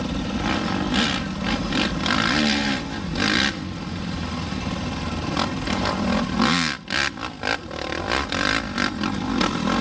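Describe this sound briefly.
Racing quad (ATV) engines revving hard and easing off over and over, the pitch rising and falling with each burst of throttle.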